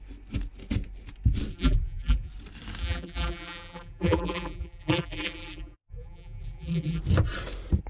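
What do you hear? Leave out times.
Kitchen knife chopping garlic and slicing a red onion on a wooden cutting board.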